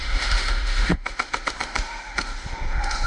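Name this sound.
airsoft gun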